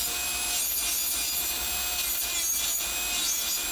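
Electric nail drill (e-file) running, its bit grinding down the acrygel layer on a sculpted fingernail: a steady rasping hiss with a faint steady hum. The old coating is being thinned before a colour change.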